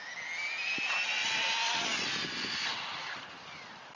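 Brushless electric RC cars at full throttle on a drag run, the motors' high whine rising in pitch as they accelerate. It is loudest about two seconds in as they pass, then fades.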